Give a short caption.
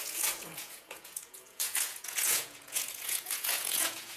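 Thin plastic bag crinkling and rustling in a series of irregular strokes as it is pulled off a plastic toilet-cistern L-bend flush pipe, with light clicks of plastic handling.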